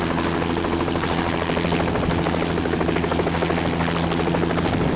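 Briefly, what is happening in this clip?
Bell 206 JetRanger helicopter running with its two-bladed main rotor turning: a steady rotor beat under a high turbine whine that edges up in pitch.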